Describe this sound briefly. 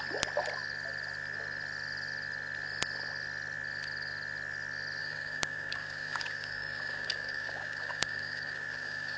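A night chorus of frogs and insects at a waterhole.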